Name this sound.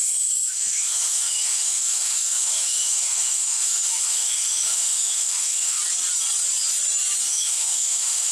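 angle grinder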